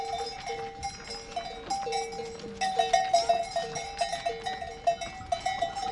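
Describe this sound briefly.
Many livestock bells on a moving flock of sheep clanking and jingling all at once, continuously.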